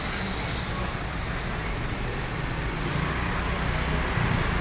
Linsen N. Rd., Zhongshan Dist. - Walking through the small streets
Walking through the small streets, Environmental sounds, Traffic Sound, Binaural recordings, Zoom H4n+ Soundman OKM II